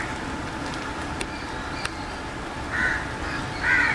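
A crow cawing: three short calls, one at the start and two close together near the end.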